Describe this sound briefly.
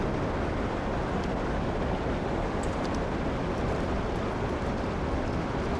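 Fast-flowing river water rushing steadily over rocks.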